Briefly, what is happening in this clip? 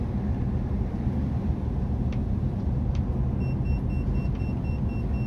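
Steady engine and road rumble inside the cab of a converted-bus motorhome on the move.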